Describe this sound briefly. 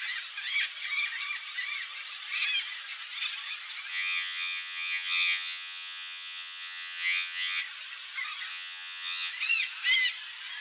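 Birds calling.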